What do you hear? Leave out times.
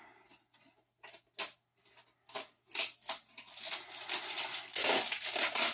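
Packaging being handled and opened by hand: scattered clicks and scrapes.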